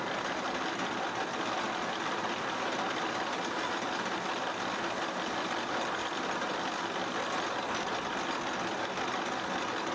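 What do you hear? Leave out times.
SXA55 CNC H-beam bevelling machine milling the steel beam edge: steady, continuous noise of the spindle motor and the cutter in the cut.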